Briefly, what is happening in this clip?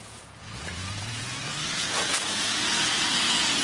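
Jeep Cherokee XJ engine revving hard as it drives through deep mud.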